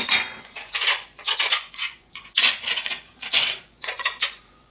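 Dishes clinking and clattering as they are set down and stacked on cupboard shelves, a run of short knocks about every half second that stops shortly before the end.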